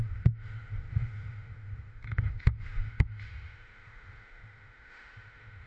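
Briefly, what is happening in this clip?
Ice hockey play heard from a helmet-mounted camera: a constant low rumble of wind and motion on the microphone as the player skates, skate blades scraping the ice, and many sharp clacks of hockey sticks hitting the puck and the ice.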